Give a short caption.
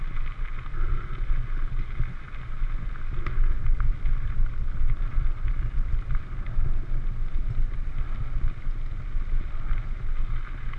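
Wind buffeting a GoPro's microphone while a mountain bike rolls fast over a gravel track: a steady low rumble with the hiss of tyres on gravel on top.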